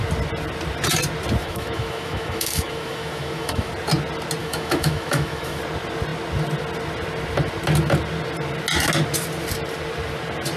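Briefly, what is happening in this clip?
Scattered clicks and light metallic clanks of the sheet-metal shield and chassis of a Dell S1709WC LCD monitor being handled by hand during disassembly.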